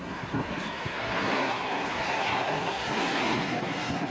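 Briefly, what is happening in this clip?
Jet engines of a Southwest Boeing 737 airliner on landing approach.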